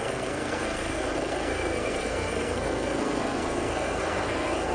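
Helicopter sound: a steady, dense whir of rotor and engine with a thin high whine over it.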